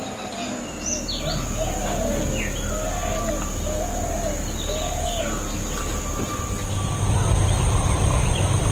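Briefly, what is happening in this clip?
Outdoor birdsong: scattered short chirps and a run of five or so repeated arched calls, over a steady high-pitched insect drone.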